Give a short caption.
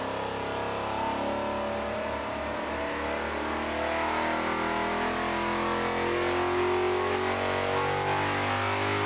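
Fuel-injected 409 cubic inch Chevy W-motor V8 running on an engine dyno.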